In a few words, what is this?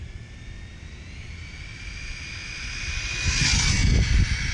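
RC car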